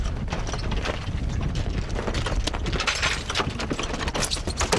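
Freshly caught mahi-mahi thrashing as it is swung aboard and hits the sailboat's deck, making a run of rapid slaps and knocks that grows busier in the second half, over a rush of wind and water.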